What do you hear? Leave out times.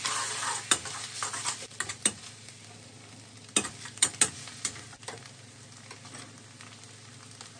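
Beaten egg sizzling in hot peanut oil in a wok with shallots and garlic, being stirred and scrambled with a metal ladle.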